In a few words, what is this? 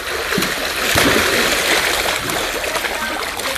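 water splash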